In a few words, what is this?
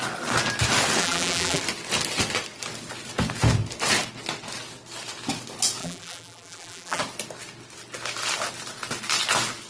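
plastic bag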